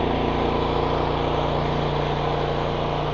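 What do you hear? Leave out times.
An engine running steadily at an even speed.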